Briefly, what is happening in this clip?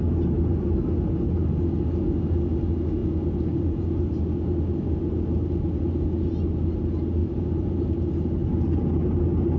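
Steady drone of a passenger airliner's cabin in flight.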